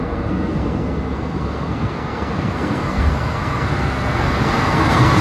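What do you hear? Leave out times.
X 73500 diesel railcar approaching along the line and running up to the platform.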